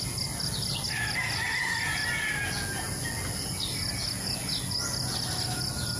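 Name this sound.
rooster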